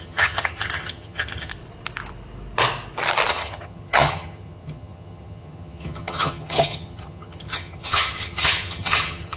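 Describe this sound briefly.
Plastic candy containers handled close up: sharp clicks of lids and casings and short rattles of hard candy pieces shifting and tipping out, in irregular clusters.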